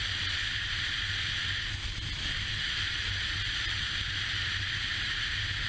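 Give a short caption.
Motorcycle cruising at a steady speed: a low engine drone under a heavy, even rush of wind on the camera's microphone.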